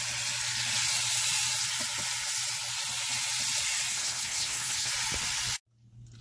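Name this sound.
running water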